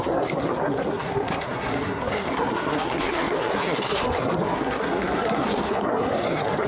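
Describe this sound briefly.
Wind buffeting the microphone of a camera mounted on a moving bicycle, a steady gusty rush with road noise from the ride underneath.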